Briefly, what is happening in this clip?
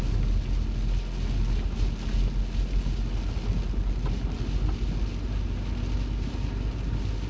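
Heavy rain pattering on a van's roof, heard from inside the van as it drives, over a steady deep rumble of road and engine noise.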